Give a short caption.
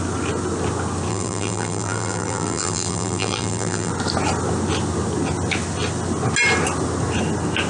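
Eating a chicken Caesar salad: a fork clicking and scraping against the dish in scattered taps, with quiet chewing.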